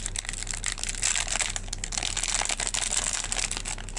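Clear cellophane wrapper crinkling and crackling as fingers peel it off a stack of trading cards.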